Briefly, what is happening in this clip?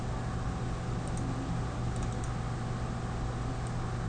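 Steady low hum of room and microphone noise, with faint scattered computer clicks at irregular intervals, a few of them close together.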